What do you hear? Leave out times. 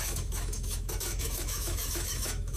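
Wire whisk stirring dry flour and sugar in a glass bowl: a steady scratchy rubbing with small ticks as the wires brush through the powder and against the glass.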